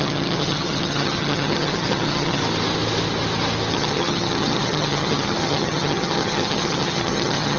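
Water tanker truck's engine running steadily, with the hiss of water spraying from its hose.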